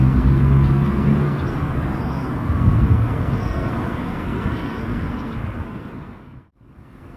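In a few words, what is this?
train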